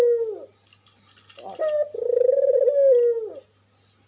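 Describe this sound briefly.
An albino white ringneck (Barbary) dove, the Indonesian 'puter', cooing in a steady series.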